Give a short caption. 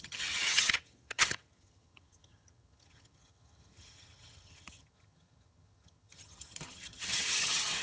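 Craft knife cutting through a paper pattern and sandblast resist on glass.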